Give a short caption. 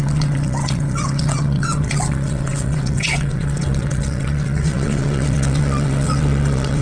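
Four-week-old cockapoo puppies eating raw ground beef from a tray: soft chewing and smacking, with a few brief high whimpers now and then, over a steady low hum.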